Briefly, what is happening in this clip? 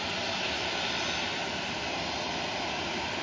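Boeing 737-900ER's CFM56 turbofan engines running at taxi power: a steady jet rumble that grows gradually louder as the airliner approaches.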